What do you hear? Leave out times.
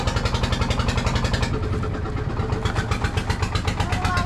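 A fishing boat's engine running with a fast, even chugging.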